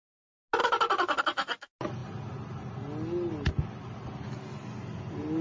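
After a moment of dead silence, a loud, rapidly pulsing burst lasts about a second. A steady low hum follows, with one sharp clink and two short, soft voice sounds.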